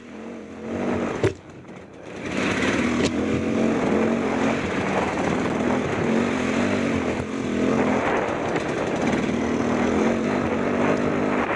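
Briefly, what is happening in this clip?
KTM 250 XC-W two-stroke dirt bike engine revving up and down hard as it is ridden through muddy puddles, the pitch rising and falling with each burst of throttle.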